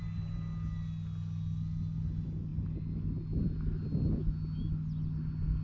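Steady low hum with faint, thin high whining tones from a HobbyZone Carbon Cub S2's brushless electric motor and propeller running at minimal throttle.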